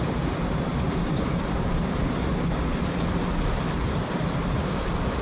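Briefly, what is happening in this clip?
Steady rush of flowing river water.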